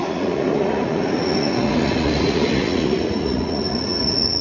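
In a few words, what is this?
train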